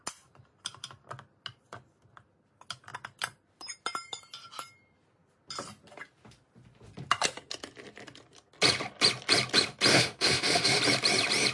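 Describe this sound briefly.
Electric food processor chopping cubes of seasoned meat into sausage mince.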